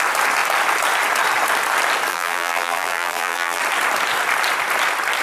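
Audience in a lecture hall applauding: dense, steady clapping.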